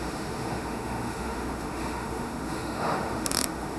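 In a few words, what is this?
micrometer ratchet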